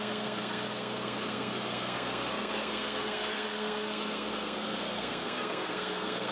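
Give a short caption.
An engine running steadily, a constant low hum over a continuous wash of street noise.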